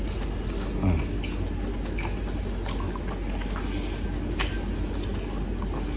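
Someone eating sauced chicken wings: chewing and sucking meat off the bone, with wet lip smacks and a few sharp clicks.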